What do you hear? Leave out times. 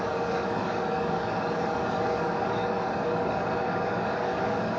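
Noisy whine from the faulty ZF differential of a 2013 Mercedes-Benz Conecto G articulated bus, heard from inside the bus while it drives, over road and engine noise. Several held tones drift slowly in pitch.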